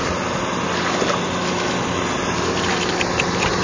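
Tractor engine running with a steady, even drone.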